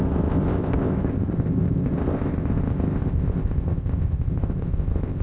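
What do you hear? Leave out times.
Freefall wind rushing over a skydiver's camera microphone: a loud, steady, low rush of air that buffets the microphone throughout.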